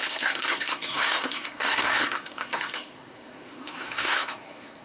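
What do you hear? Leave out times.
A metal spoon stirring thick ground urad dal batter in a plastic bowl: irregular clinks and scrapes of the spoon against the bowl.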